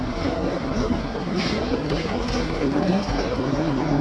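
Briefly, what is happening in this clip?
Central line 1992 Tube Stock train pulling away and gathering speed.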